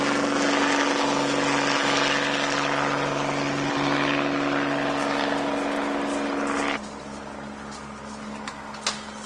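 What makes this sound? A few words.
helicopter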